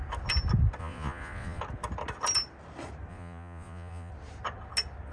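Scattered metal clicks and clinks from handling a snowplow shoe and its stacked spacer washers at the plow blade's mount, the loudest about two seconds in and another about four and a half seconds in.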